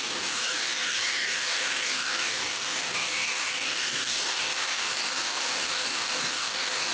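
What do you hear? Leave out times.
Electrolux 725 vacuum cleaner running steadily: a hissing rush of air over a steady hum, with a few short knocks.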